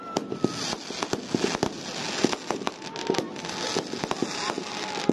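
Fireworks display: a rapid, irregular string of bangs and crackles from bursting aerial shells, over a hiss that swells about half a second in and fades near the end.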